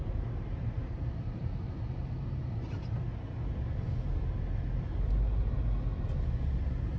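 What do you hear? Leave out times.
Car driving slowly on a wet, icy road, heard inside the cabin: a steady low rumble of engine and tyres, with a few faint clicks.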